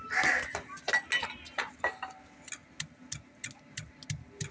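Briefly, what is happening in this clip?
Pestle pounding ginger, dried garlic and dried coriander in a small stone mortar.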